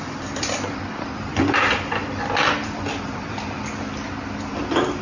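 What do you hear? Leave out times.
Three short clinks of a small knife against a plate while wax apples are cut, over a low steady hum.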